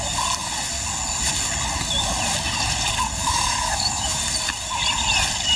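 Lioness scraping and pawing dry earth with her forepaws to bury the stomach of her kill, a steady rough scratching, with many short high chirps throughout.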